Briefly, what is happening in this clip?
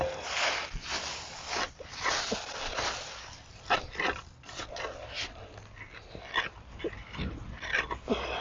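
A hand cultivator scraping and pulling compost and dry leaves out from the bottom of a wooden compost bin, in quick, irregular rustling strokes.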